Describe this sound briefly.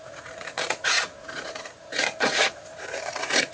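Scissors cutting white card in a series of short, irregular snips along a curved line.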